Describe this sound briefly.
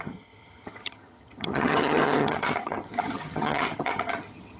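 Metal parts of a lawn tractor's mower deck and mounting clattering and scraping as the deck is worked into place and its mounting pins are fitted, in several separate bursts.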